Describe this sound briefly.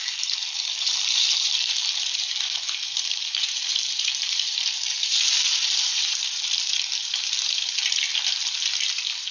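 Whole peeled boiled eggs frying in hot oil in a steel kadhai.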